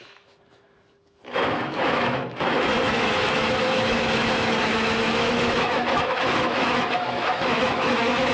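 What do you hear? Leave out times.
Electric drill running a hole saw through the steel plate of a bulldozer's front guard.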